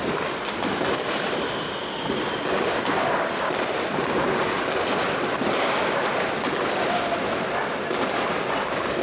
Sound effects > Natural elements and explosions
Fireworks in Lima 01-01-2026 (excerpt)
I've recorded it in January 01, 2016 at 12:02 AM, at Santiago de Surco neighborhood in Metropolitan Lima, near Chorrillos, in an apartment backyard. It sounds like a battlefield from New Year's Eve to past midnight (And so in "Holy" Christmas Eve night. I uploaded an excerpt because some people ruined the original 11-minutes record. You can use it for a war battle scene.
Battle, Combat, Explosion, Rumble, War